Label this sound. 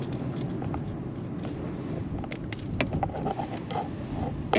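fishing gear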